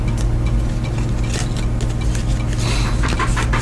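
Trading cards being handled and sorted, giving a few faint, light clicks and taps, over a steady low hum.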